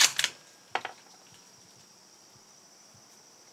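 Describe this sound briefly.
Four suppressed shots from a Ruger American Ranch bolt-action rifle in 300 AAC Blackout, firing subsonic 220-grain ammunition through a Tactical Solutions Karma suppressor. Each short crack runs straight into the loud ringing clang of the bullet hitting a steel target. A few metallic clicks follow each shot as the bolt is worked.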